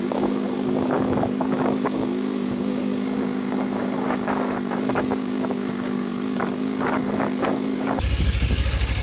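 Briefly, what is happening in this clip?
Motorcycle engine idling at a standstill, a steady low rumble.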